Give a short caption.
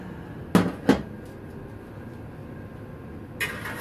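Oven door being opened and a round metal baking pan set onto the oven rack: a light clunk.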